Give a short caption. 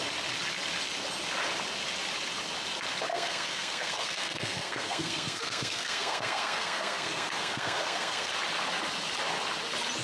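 Pool water sloshing and trickling around a swimming polar bear as it mouths a floating blue plastic tank, with many small splashes and drips.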